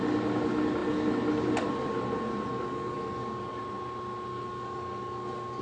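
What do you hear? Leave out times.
Metal lathe running with a steady mechanical hum and whine while a small shaft in its collet is threaded with a hand-held die holder.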